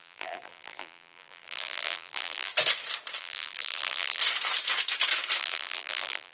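Crinkling and crackling of packaging being handled, in short spells at first, then denser and louder from about three and a half seconds in until just before the end.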